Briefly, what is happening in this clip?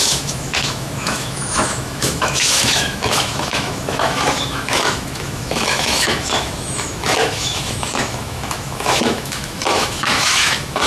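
Stiff cardstock rustling and tapping in short, scattered sounds as folded card layers are handled and pressed together, with double-sided tape being pulled off its roll.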